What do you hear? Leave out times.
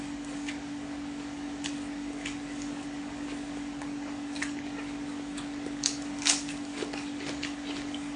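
Close-miked mouth sounds of a man chewing a mouthful of fried rice eaten by hand: scattered soft clicks and smacks.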